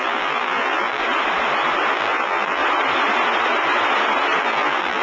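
Steady rushing noise of a tilt tray sortation conveyor system running, growing slightly louder about one and a half seconds in.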